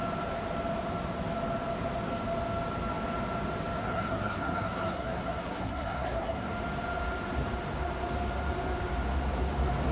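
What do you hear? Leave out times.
Berlin U-Bahn G1/1E train heard from inside the car while running, with a rumble of wheels on the track.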